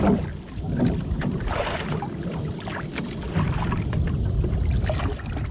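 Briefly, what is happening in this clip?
Wind buffeting the microphone over choppy sea, with waves slapping and sloshing against the hull of a small outrigger boat in irregular splashes.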